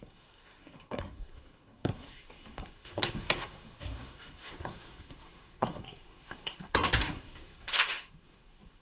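An apartment front door opening and people coming in: a series of knocks and thuds with footsteps on a wooden floor and some rustling.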